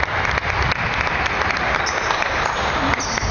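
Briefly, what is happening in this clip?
Gym game noise: spectators talking and a basketball bouncing on the hardwood floor.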